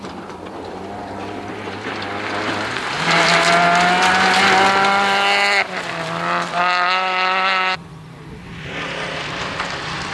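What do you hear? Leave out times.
Ford Fiesta rally car approaching flat out, its engine note climbing in pitch and loudness to a peak as it passes.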